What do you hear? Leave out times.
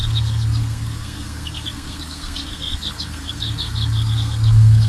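Bantam chicks peeping, a steady run of short, high, rapid peeps, with bursts of low rumble now and then.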